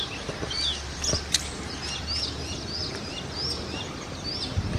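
A bird calling over and over, short rising-and-falling chirps about twice a second, over faint open-air background.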